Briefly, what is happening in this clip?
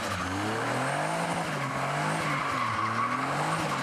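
Turbocharged 2.9 V6 Ford Sierra drifting.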